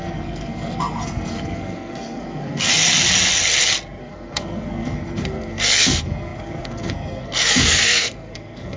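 Cordless electric ratchet whirring in four short runs as it drives the bolts of an automatic transmission oil pan; the first and third runs last about a second, the second is brief, and the fourth starts near the end.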